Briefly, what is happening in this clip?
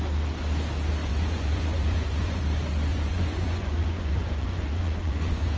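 Steady low rumble and rush of a cruise boat under way: engine drone and water noise along the hull, with wind on the microphone.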